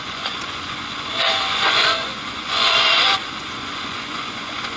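Shortwave pocket radio's speaker giving a steady hiss of static between the broadcaster's words. There is a click about half a second in, then two short louder bursts of noise, some with a faint whistle tone.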